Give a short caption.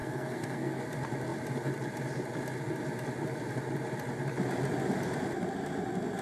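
OO gauge model steam locomotive, a Bachmann GWR 4575 Class Prairie tank, running steadily forward: the small electric motor and gears whir, with a faint clicking from its loosely fitted vacuum pump, which wobbles on its etched brass shaft.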